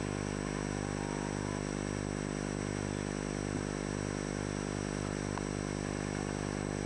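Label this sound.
engine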